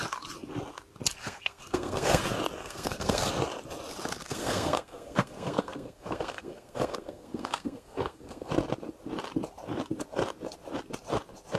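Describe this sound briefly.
Close-miked crunching and chewing of soft white ice in the mouth: a fast run of crisp crackles and crunches.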